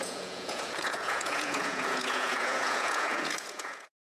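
Audience applauding, growing fuller about a second in, then cutting off suddenly near the end.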